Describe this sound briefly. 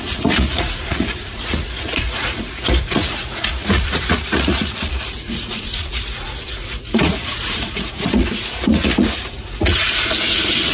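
A sponge scrubbing a kitchen sink, with scattered rubbing and light knocks.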